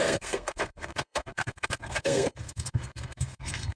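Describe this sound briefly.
Close-up kitchen restocking sounds.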